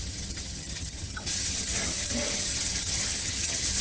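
Sliced onions sizzling as they caramelize uncovered in a hot cast-iron skillet. The hiss gets louder about one and a half seconds in.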